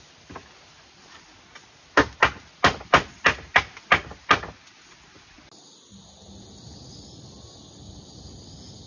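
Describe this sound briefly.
A large knife blade chopping into bamboo: a quick run of about eight sharp strikes.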